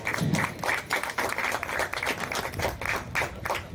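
A small crowd clapping their hands, many quick claps overlapping into applause.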